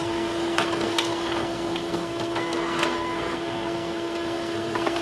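Canon Color imageCLASS MF634Cdw colour laser all-in-one running a colour copy job: a steady motor hum with several sharp clicks as a copied page is fed out into the output tray.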